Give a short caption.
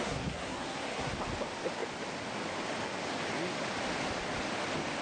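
Rushing water of the Firehole River, with wind buffeting the microphone in uneven low thumps.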